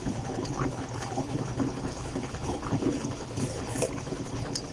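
Pot of sinigang fish-and-vegetable broth simmering on a gas burner at medium heat, bubbling faintly with a few small pops and clicks.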